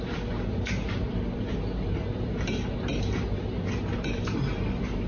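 A metal fork clicking and scraping faintly against a plate of food, about half a dozen light clicks spread out, over a low steady background hum.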